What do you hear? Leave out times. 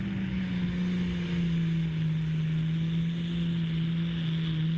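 Super Stock pulling tractor's turbocharged diesel engine running hard at high revs under load.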